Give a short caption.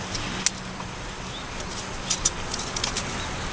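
Wood fire crackling in a small steel fire pit, with scattered sharp pops and clicks.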